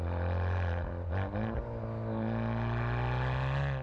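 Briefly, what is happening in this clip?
Honda Civic Type R FK8's turbocharged 2.0-litre four-cylinder heard close at the tailpipes of its Remus exhaust with the valve open. It pulls hard and loud, the pitch climbing slowly through the revs, with several brief dips between pulls.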